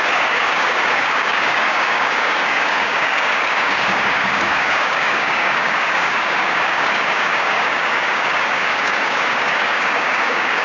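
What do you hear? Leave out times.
A large audience applauding steadily.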